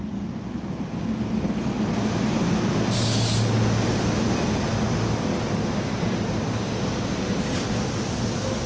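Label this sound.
commuter train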